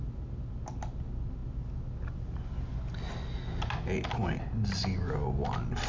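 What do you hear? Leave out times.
Computer keyboard typing as numbers are entered into a spreadsheet.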